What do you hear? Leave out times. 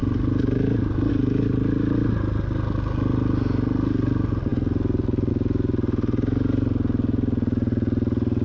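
KTM 500 dual-sport bike's single-cylinder four-stroke engine running steadily under way on a trail.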